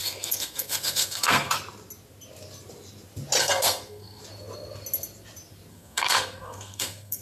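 Knife cutting through the crisp leaves and stalk of a fresh cauliflower on a wooden board: a run of crackling crunches with a loud snap just under one and a half seconds in, more crunches about three and a half and six seconds in, then a few light clicks near the end.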